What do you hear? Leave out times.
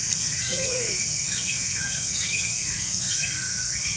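Forest ambience.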